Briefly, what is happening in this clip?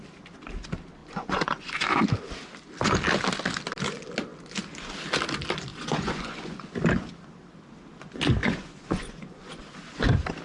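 Footsteps crunching and scraping over loose lava-rock rubble, with irregular clicks and clatters of stone and a hiking pole; several heavier steps stand out.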